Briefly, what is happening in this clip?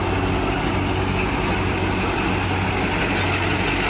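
Farmtrac 6055 tractor's four-cylinder diesel engine running steadily with its mounted Panesar TMC 800 combine harvester. It is a continuous, even drone with a steady low hum.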